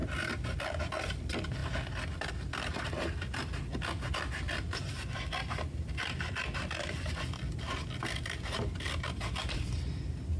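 Small scissors cutting thin cereal-box cardboard: a quick, irregular run of short snips, several a second, as a curved shape is cut out with partial, half-closed strokes.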